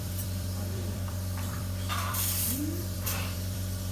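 Steady electrical hum of operating-room equipment with a few short hisses, the longest about two and a half seconds in.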